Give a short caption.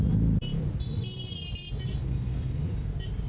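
Motorcycle engine and wind noise while riding in traffic, loud and low.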